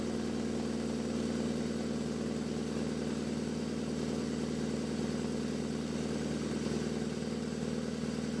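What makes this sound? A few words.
car engine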